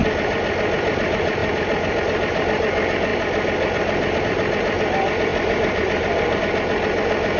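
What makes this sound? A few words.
tractor engine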